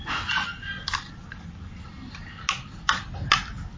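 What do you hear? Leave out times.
A metal spoon stirring a wet mash of chopped red chili in a metal saucepan: wet squishing and scraping.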